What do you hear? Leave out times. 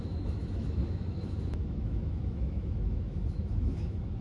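Steady low rumble of a Japanese diesel railcar running on the rails and slowing into a station, heard from inside the carriage.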